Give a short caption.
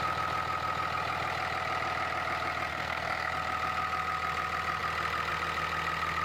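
A 6.7 Cummins inline-six turbodiesel is started for the first time after an S&B cold air intake was fitted.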